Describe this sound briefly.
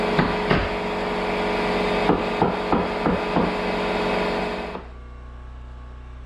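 A corded power tool running steadily while cutting out wood framing in the ceiling.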